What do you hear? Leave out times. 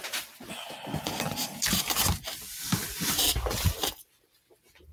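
Clicking and tapping at a computer.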